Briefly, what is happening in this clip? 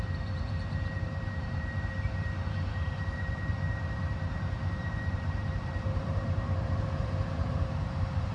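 CN diesel freight locomotive hauling a double-stack container train, its engine's low rumble growing steadily louder as it approaches.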